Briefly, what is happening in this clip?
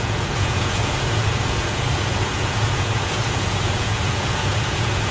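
Stir-frying noodles and cabbage in a wok on an induction cooktop: a steady fan-like hum with a hiss over it, and a few sharp clicks of the utensil against the pan.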